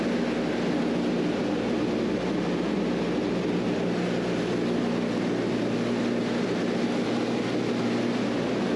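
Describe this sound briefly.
Cooling fans of a container full of Bitmain ASIC Bitcoin miners, together with the container's exhaust fans, running at full speed: a loud, steady rushing roar with a steady low hum beneath it.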